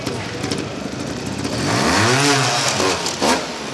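Trials motorcycle engine blipped once about two seconds in, its pitch rising and falling back, over a steady background hubbub; a sharp click follows shortly after.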